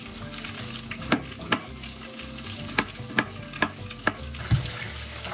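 Chef's knife cutting garlic cloves on a plastic cutting board: about seven sharp knife strikes, unevenly spaced, over the steady sizzle of chicken frying in oil.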